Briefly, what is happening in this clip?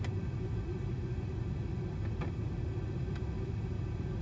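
Steady roar of an airliner's engines and rushing air, heard from inside the passenger cabin during the climb after takeoff, with a few faint ticks.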